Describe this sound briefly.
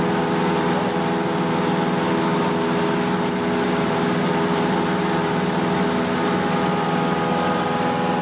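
Cessna 172's piston engine and propeller droning steadily in cruise flight, heard inside the cabin over a constant rush of air noise.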